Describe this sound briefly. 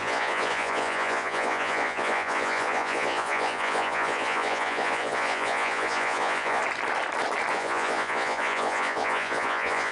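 Audience applauding steadily.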